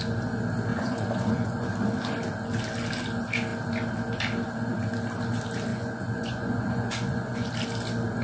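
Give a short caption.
A ladle stirring a full pot of creamy macaroni soup: the liquid sloshes, with scattered light clicks of the ladle against the aluminium pot, over a steady hum.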